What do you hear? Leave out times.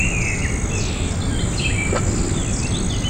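Outdoor riverside ambience.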